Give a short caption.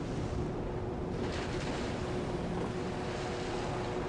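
Ocean surf and whitewater rushing, with wind on the microphone and a jet ski's engine running as it tows the surfer into a huge wave.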